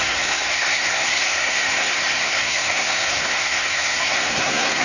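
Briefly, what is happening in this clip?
Tramontina 10.8 V cordless drill/driver running steadily with a 20 mm spade bit boring into a wooden beam, a steady high motor whine over the scraping of the bit in the wood.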